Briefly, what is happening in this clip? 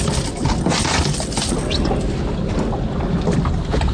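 Small motorboat underway while trolling: the engine runs steadily under dense water and hull noise.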